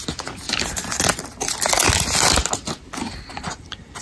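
Foil wrapper of a hockey card pack crinkling and rustling as the stack of cards is slid out of it by hand. The crinkles come in short bursts, loudest about two seconds in, and die away near the end.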